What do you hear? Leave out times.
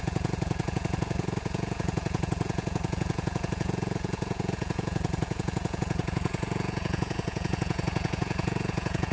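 Suzuki RM-Z250 four-stroke single-cylinder motocross engine with a Pro Circuit exhaust idling steadily.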